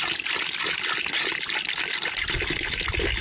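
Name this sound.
cordless drill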